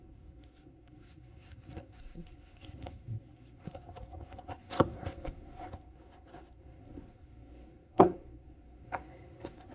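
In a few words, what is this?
toy buzzer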